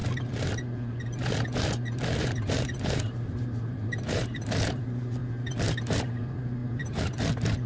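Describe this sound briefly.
Electric sewing machine running, edge-stitching a felt appliqué onto a knit T-shirt.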